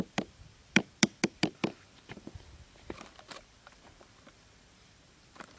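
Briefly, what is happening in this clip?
Thin wooden stakes being hammered into dirt with a hatchet.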